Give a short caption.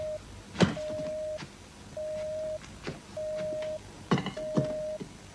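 Telephone busy signal.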